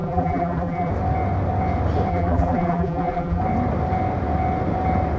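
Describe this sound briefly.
A DD51 diesel-hydraulic locomotive hauling loaded tank wagons rumbles in at low speed, its engine drone growing louder as it draws near. A steady, rapidly pulsing ringing tone runs over it throughout.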